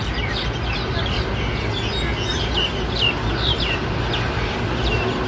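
Wild jalak Nias, a starling, calling busily: a quick run of short, sharp whistled notes, many sliding downward, over a steady low background rumble.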